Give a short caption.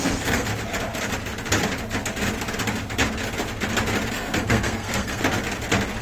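Bare feet landing softly on an exercise mat during leg exercises, in irregular thuds, together with the exerciser's breathing.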